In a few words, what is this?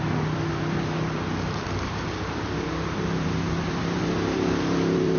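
engine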